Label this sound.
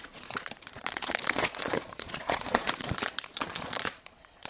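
plastic bag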